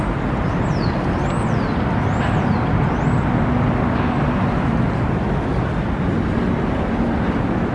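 Steady city traffic noise. Over the first three seconds or so, a few short, high whistles rise and fall above it.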